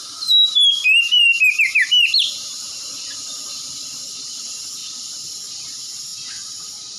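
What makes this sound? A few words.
magpie-robin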